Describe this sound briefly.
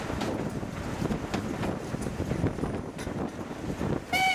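Steam train hauled by S&DJR 7F 2-8-0 No. 53808 running downhill, its wheels clattering steadily over the rail joints with wind rushing past.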